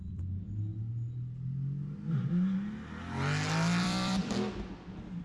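Car engine revving: its pitch climbs and falls several times, with the hardest, loudest rev about three to four seconds in.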